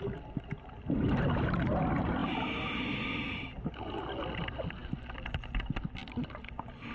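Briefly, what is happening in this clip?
A scuba diver breathing underwater through a regulator.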